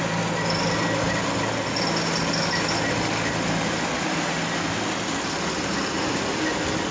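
Road traffic: a heavy vehicle's engine running steadily with tyre and road noise, its drone fading briefly about a second in and returning.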